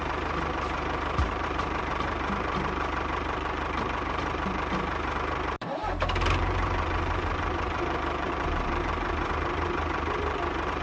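Tractor engine idling with a steady low knocking beat. It breaks off briefly about five and a half seconds in and comes back with a heavier beat.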